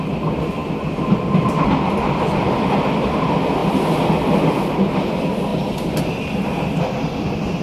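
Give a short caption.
SMRT C151A electric train running at speed, heard from inside the carriage: a steady rumble of wheels and running gear on the track.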